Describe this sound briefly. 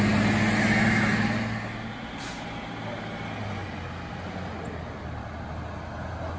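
Freightliner M2 rear-loader garbage truck.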